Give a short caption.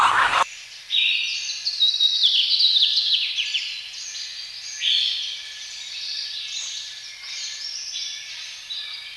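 Birds chirping, many short calls overlapping.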